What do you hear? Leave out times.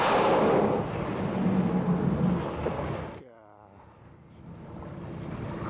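Wind and water noise on a small boat's microphone.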